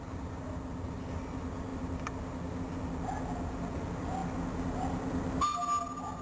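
A pair of FS D.146 diesel locomotives coupled back to back hauls a freight train in, with a steady diesel drone that grows slowly louder as it approaches. A sudden high-pitched tone cuts in near the end and is the loudest sound.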